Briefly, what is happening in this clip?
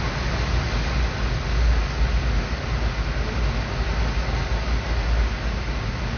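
Empty autorack freight cars rolling past: a steady noise of steel wheels on rail, heaviest in the low end.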